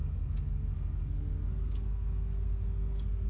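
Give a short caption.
Tadano crane's diesel engine running steadily under load, heard from inside the operator's cab, with a steady hydraulic whine over it during the girder lift.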